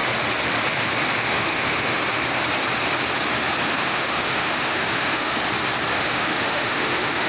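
Water from a pond pouring over a concrete spillway and churning white into the channel below: a steady rushing noise.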